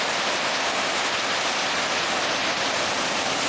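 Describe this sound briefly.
Steady, even rushing of ocean surf along a sandy beach, with wind on the microphone.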